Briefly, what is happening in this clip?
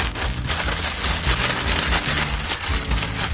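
Vegetable oil with a chili spice blend sizzling and crackling steadily in a frying pan as it heats.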